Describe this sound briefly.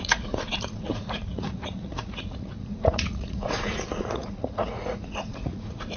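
Close-miked chewing and biting of mouthfuls of panta bhat (watery fermented rice) eaten by hand with fried hilsa fish and raw green chilli: a steady run of wet mouth clicks and crunches.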